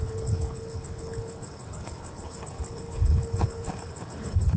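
An insect chirping: a steady, high-pitched pulsing trill that runs on evenly. One sharp click about three seconds in, and low rumbling near the end.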